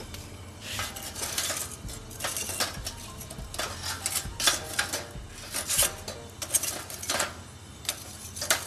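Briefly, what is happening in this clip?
Metal tongs clinking and scraping against lumps of charcoal and the sides of a metal can on a gas ring burner, in irregular clatters, as the charcoal is turned to catch on the flame. Under it runs the steady low rush of the burner.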